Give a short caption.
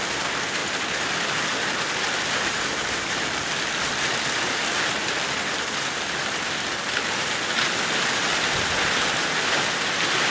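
Steady rain in a storm.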